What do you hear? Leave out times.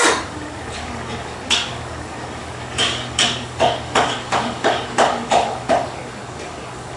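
Metal parts and hand tools knocking and scraping as a transfer case is worked up into place against a Jeep's transmission from underneath.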